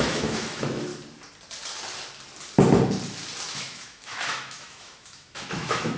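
Cardboard packaging being handled and pulled off a metal tripod: irregular scraping and rustling of cardboard, with one loud thump about three seconds in.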